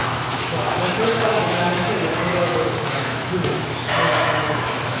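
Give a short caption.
Grapplers' bodies thudding and shifting on foam mats during sparring.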